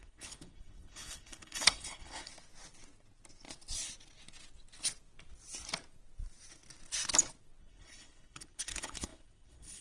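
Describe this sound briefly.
Sheets of paper rustling and sliding as they are handled and shuffled, in a string of irregular swishes.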